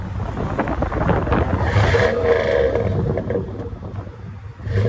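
2003 Dodge Durango's 4.7L V8 running through a Flowmaster 40 Series muffler and 4-inch tip, idling and revved, louder about two seconds in and again near the end.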